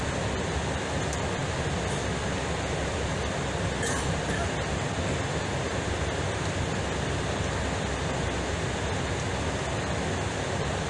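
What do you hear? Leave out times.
Steady rushing noise of an Airbus A320ceo taxiing at idle after landing, heard from the cockpit.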